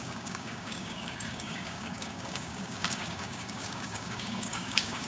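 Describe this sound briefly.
Dogs making faint sounds over a steady low background rumble, with a few sharp clicks.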